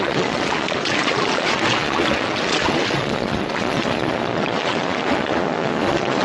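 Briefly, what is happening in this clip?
Steady rushing noise of wind and water, with scattered small knocks and splashes.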